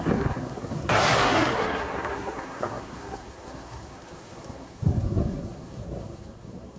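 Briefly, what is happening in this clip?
Thunder.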